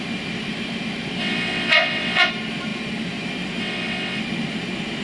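Diesel freight locomotive's two-tone horn giving two short blasts about half a second apart, a warning to the track workers beside the line, over the steady low hum of the approaching locomotive.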